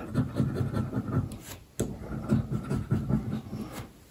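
A coin scratching the silver coating off a paper bingo scratch card: a faint run of short, irregular rasping strokes that stops shortly before the end.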